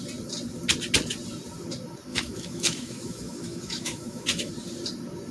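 Light, irregular taps and clicks of a wood-mounted rubber stamp being dabbed on an ink pad and pressed onto paper, over a faint steady hum.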